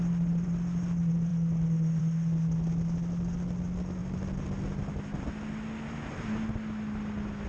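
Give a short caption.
Motorcycle engine heard on board at track speed under steady wind rush, its pitch rising and falling gently as the throttle is worked through the bends.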